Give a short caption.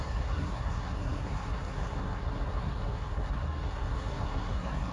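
Freightliner M2 grapple truck's Cummins ISC inline-six diesel running steadily while the hydraulic dump body is raised.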